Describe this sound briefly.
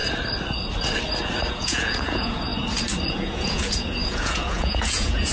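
Crickets chirping.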